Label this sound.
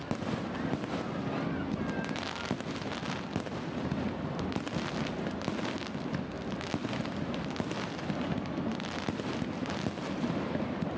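fireworks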